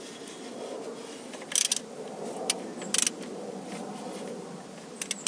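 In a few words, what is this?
ratchet wrench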